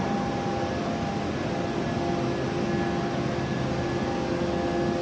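Steady hum of automatic forging-line machinery, a few steady tones held over an even noise.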